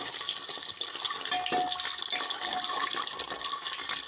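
Whole boiled eggs sizzling in hot oil in an aluminium pressure cooker, stirred with a metal spatula that clicks and scrapes against the pan.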